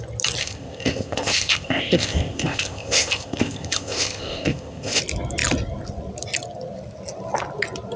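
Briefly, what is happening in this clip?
Close-miked chewing of rice and fried egg eaten by hand: wet mouth smacks and sharp clicks at irregular intervals, with fingers squishing and mixing rice on the plate between mouthfuls.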